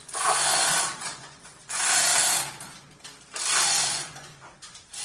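Manual chain hoist hauled in repeated pulls, its chain rattling and ratcheting through the block in about one-second bursts every second and a half as it lifts a rice-milling machine.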